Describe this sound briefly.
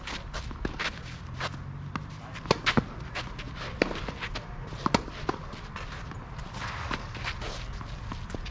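Tennis players' footsteps scuffing and sliding on a clay court, with the sharp knocks of a tennis ball being struck by rackets and bouncing during a rally.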